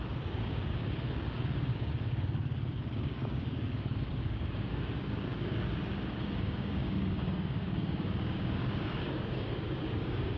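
A motor vehicle's engine running close by, a steady low drone.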